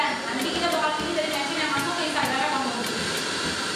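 Indistinct chatter of several people talking in a room, over a steady background hiss.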